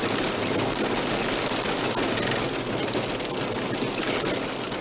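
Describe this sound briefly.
Car tyres on a gravel road: a steady rush of road noise packed with the crackle of loose stones thrown against the car, heard from inside the car.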